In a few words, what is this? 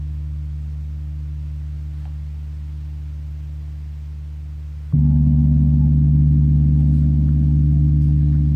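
gong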